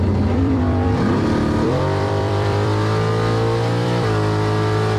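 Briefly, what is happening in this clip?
Bracket-racing dragster's engine idling steadily and loudly on the starting line.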